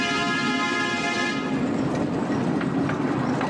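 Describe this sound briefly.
A quarter-size miniature train rolling along its track.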